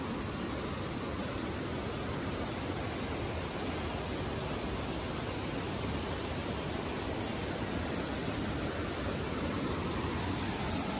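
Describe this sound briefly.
Hiji Falls crashing into its plunge pool: a steady rushing noise of falling water.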